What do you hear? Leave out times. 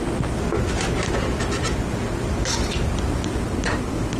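Handling noises at a lab bench: scattered light clicks and scrapes of metal tongs and plastic lids being picked up and set down, over a steady low background hum.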